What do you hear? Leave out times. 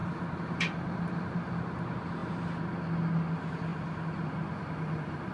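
A tugboat's diesel engine drones steadily.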